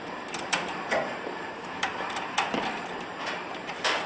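Scattered metallic clicks and taps of a hand tool tightening cable terminal screws inside an induction heater's cabinet, with a louder run of clatter starting near the end.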